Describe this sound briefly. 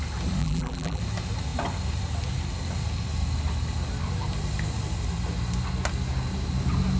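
Fowler steam roller running as it rolls slowly over tarmac: a steady low rumble with scattered light clanks and knocks.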